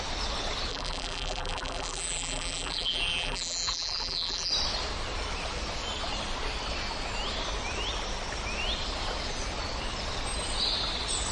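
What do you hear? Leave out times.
Birds chirping with short, scattered calls throughout, over a steady background hiss.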